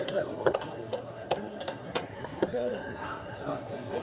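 Hilsa fish being cut on a curved upright blade (boti): sharp, irregular cutting knocks, roughly two a second, over a babble of voices.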